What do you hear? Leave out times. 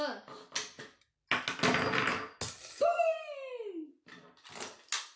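Small plastic clicks of Beyblade parts being handled and fitted together, between short wordless vocal sounds from a child.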